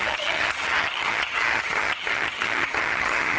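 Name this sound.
applause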